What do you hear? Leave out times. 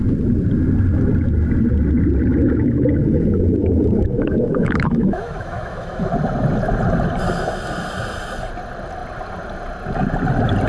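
Underwater sound.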